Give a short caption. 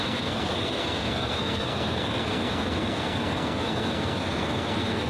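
CNC router machining center running: a steady, loud machine noise with a constant high whine.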